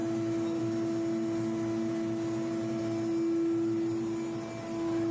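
Steady electrical hum with one strong held tone from an induction melting furnace's power equipment running, heard at its control panel.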